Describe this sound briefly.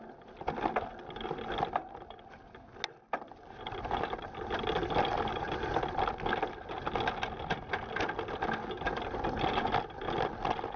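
Electric cargo bike riding along, its Shimano E6000 mid-drive motor humming steadily under the rattle of the bike's frame.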